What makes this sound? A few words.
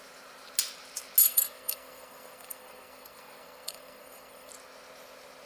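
fork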